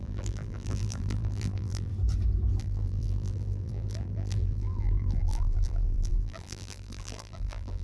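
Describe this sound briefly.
Red junglefowl pecking at leafy greens held in a hand: rapid, irregular beak clicks and snaps as they tear at the leaves.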